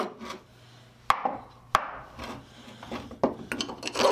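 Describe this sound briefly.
Hand file rasping across a freshly welded steel part, cleaning up the weld.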